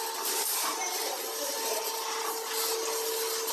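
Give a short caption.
Round duct elbow making machine running, its motor-driven seaming rollers giving a steady hum while the sheet-metal elbow section clicks and rattles as it is turned through them to close the lock seam.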